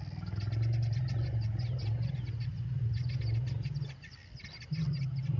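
A large wild animal's deep, pulsing growl or rumble: one long growl, a short break, then a second growl near the end. Faint rapid high clicking runs above it.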